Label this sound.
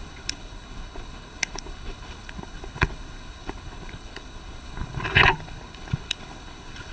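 campfire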